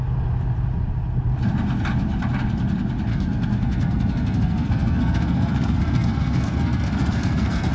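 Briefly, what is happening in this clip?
Large diesel farm machine engine running steadily.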